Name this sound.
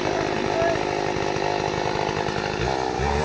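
chainsaw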